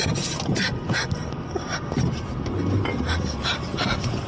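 A person panting heavily in quick, short gasps, about two a second, some of them half-voiced.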